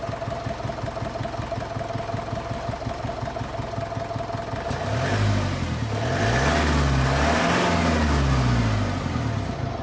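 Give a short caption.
Mitsubishi Fuso 4P10 four-cylinder turbodiesel running at idle, heard from the open engine bay.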